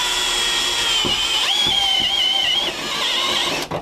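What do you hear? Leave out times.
Cordless drill with a step bit cutting through a van's sheet-metal roof, enlarging a corner hole for a roof fan cutout.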